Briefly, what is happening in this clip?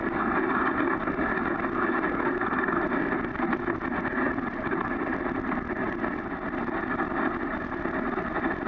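Steady rushing noise of a dog sled running over wet snow behind a team of Siberian huskies, heard muffled through the camera's waterproof case.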